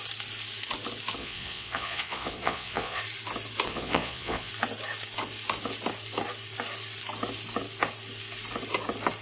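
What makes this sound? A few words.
frying pan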